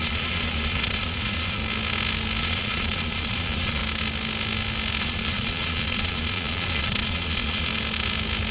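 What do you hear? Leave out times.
Robotic arc welding on steel: a steady hiss from the welding arc, unbroken, with a steady low hum underneath.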